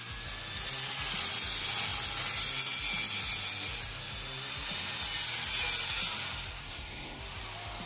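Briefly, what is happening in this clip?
Angle grinder with a cut-off disc cutting through a steel exhaust pipe, in three stretches of cutting with short let-ups between them.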